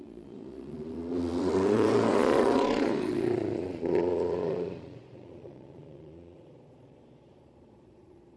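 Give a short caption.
2005 Subaru Legacy GT's turbocharged flat-four with an Invidia Q300 turboback exhaust, accelerating hard past.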